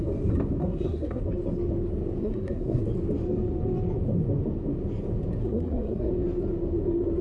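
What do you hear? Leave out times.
Detroit People Mover car, driven by a linear induction motor, running along its elevated track: a steady hum over a continuous rumble, with a few scattered clicks.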